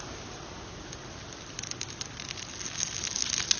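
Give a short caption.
Open wood fire crackling under a snakehead fish roasting on a stick.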